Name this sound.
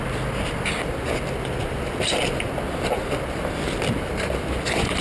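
footsteps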